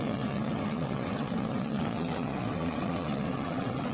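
Tractor engine running steadily under load, driving a PTO rotary ditcher that is cutting a channel through wet field soil.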